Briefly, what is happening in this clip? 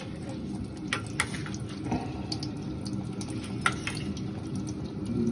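Light clicks and scrapes of a metal spoon in a steel bowl as sauce is scooped and spread on burger buns, over a low steady hiss.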